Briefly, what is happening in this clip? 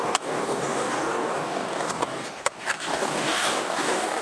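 Skateboard wheels rolling over rough asphalt with a steady rumble, broken by many sharp clacks of tricks: tail pops, the board striking concrete ledges, and landings.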